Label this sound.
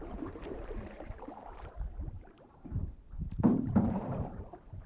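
canoe paddle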